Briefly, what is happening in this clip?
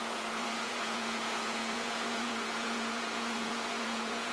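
Lobster warehouse pumps running steadily and loudly: an even rushing machine noise with a constant low hum.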